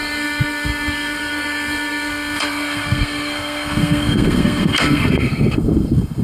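Level crossing warning bells ringing steadily over a low motor hum as the barrier booms rise, with two sharp clacks about two and a half and five seconds in. The ringing and hum stop about five and a half seconds in, once the barriers are up, leaving wind noise.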